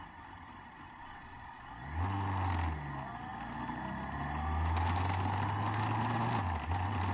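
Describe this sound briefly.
Motorcycle engine under way with wind rush.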